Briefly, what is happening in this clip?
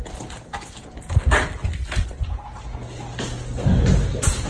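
Footsteps on a concrete walkway.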